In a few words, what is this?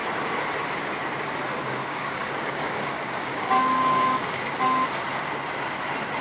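miniature train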